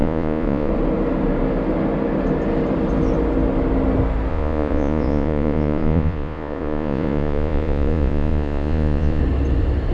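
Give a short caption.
Jeep Wrangler JL driving slowly along a dirt and rock off-road trail.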